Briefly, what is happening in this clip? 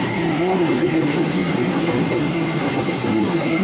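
Steady cabin drone inside a Boeing 777-300ER during pushback: an even rushing noise with a low hum and a thin, high steady whine over it.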